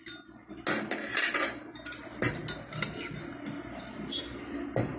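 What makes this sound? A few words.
cutlery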